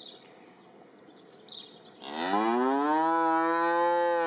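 A cow mooing: one long call that begins about two seconds in, rises in pitch at first, holds steady, then breaks off suddenly near the end.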